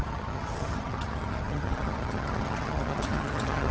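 Steady low rumble and hiss of background noise, with a few faint clicks.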